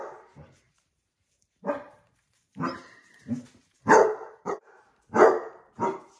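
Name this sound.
dog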